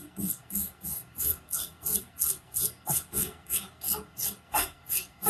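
Soft, even back-and-forth hand scraping on the rusty metal of an old coffee grinder, about three strokes a second, the steady work of brushing or filing off rust.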